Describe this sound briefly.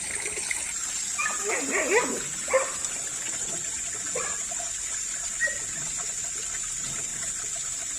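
Farmyard ambience.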